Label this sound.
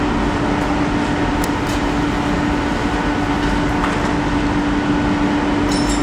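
machinery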